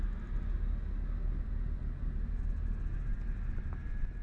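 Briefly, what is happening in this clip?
Caterpillar 953 track loader's diesel engine idling, a steady low rumble.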